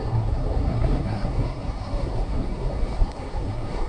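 Steady wind rush on the microphone and road noise from a Yamaha R15 V4 motorcycle cruising at about 42–44 km/h.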